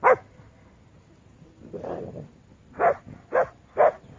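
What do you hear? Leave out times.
A dog barking.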